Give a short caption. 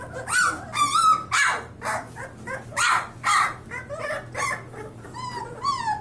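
A litter of 23-day-old puppies whimpering, yipping and squealing. Many short cries overlap one another without a break.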